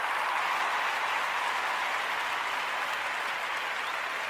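Crowd applauding, a dense, steady clapping that slowly fades.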